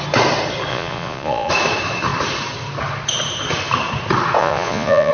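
Badminton doubles rally: rackets strike the shuttlecock several times, about once a second, while court shoes squeak on the court floor.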